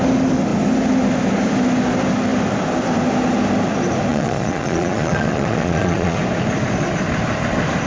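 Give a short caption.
Diesel semi-trucks hauling shipping containers running and moving past close by.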